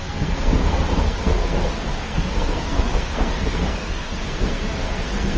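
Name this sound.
thunderstorm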